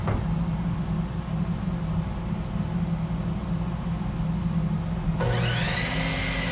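Miter saw motor switched on about five seconds in: it whines up to speed, runs briefly, then is released and winds down with a falling whine near the end. A steady low hum and a single sharp click lie underneath, before the saw starts.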